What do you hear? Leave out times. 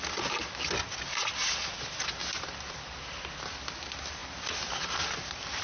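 Hands working a lubricated rubber shift-lever dust boot on a Mazda Miata shifter: irregular clicks, scrapes and rubbing, with a few sharper clicks. The boot is a tight fit.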